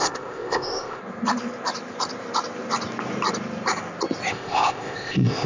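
Tailor's scissors cutting through shirt fabric: a run of short crisp snips, about two a second and unevenly spaced, with a dull thump near the end that is the loudest sound.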